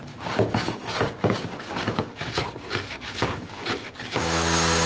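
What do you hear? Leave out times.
Festool random orbit sanders running on a walnut tabletop with a steady hum.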